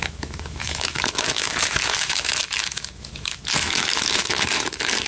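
Clear plastic packaging bag crinkling as it is handled, in two stretches of dense crackle with a short lull about two and a half seconds in.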